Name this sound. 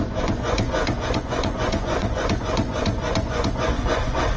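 power hammer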